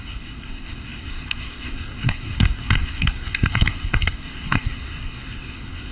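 About a dozen sharp knocks and rattles in quick succession over roughly three seconds, starting about one and a half seconds in: a bicycle and its handlebar-mounted gear jolting over bumps in a rough path.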